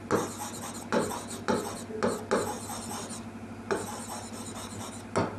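Marker pen on a whiteboard: a string of short, separate strokes and taps, about nine in all, as dots and lines are drawn on the board.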